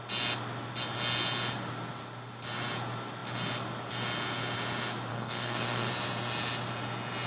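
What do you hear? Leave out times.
Violet wand's glass electrode sparking against skin, crackling in short hissing, buzzy bursts: about six of them.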